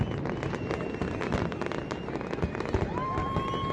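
A large fireworks display, with many shells bursting in quick, overlapping succession and a continuous crackle and banging. A steady high tone joins about three seconds in.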